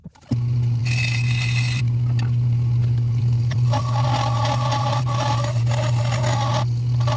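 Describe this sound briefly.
Wood lathe running with a steady hum while a gouge cuts a spinning shoestring acacia crotch bowl blank, with uneven scraping as the shavings come off.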